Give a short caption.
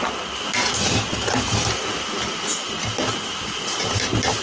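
Metal spatula stirring wet leaves in a metal cooking pot: irregular scrapes and knocks against the pot, about seven in all. They sound over a faint steady hiss.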